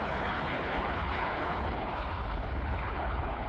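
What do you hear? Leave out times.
Airbus A321 jet engines at takeoff thrust as the airliner rolls down the runway and lifts off.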